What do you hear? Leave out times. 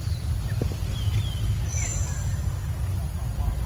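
Outdoor ambience in woodland.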